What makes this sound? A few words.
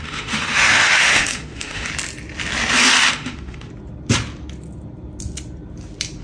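airsoft gas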